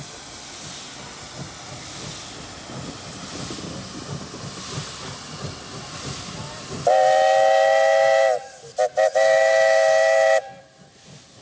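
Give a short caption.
Steam locomotive pulling a passenger train away from a station, its exhaust and hiss growing louder as it approaches.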